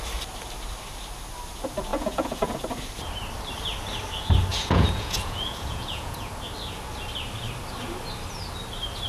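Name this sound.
knock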